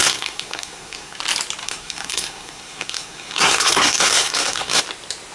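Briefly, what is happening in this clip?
Clear plastic parts bags crinkling in irregular bursts as they are picked up and handled.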